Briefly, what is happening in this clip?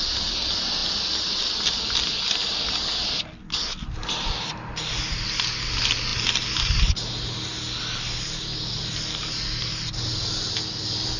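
Aerosol spray paint can hissing as it lays down a line, in long strokes broken by many brief stops where the nozzle is released.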